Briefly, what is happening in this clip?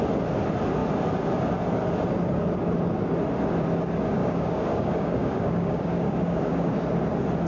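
Steady drone of a small propeller airplane's engines heard inside the cabin in flight, with a low steady hum running through it.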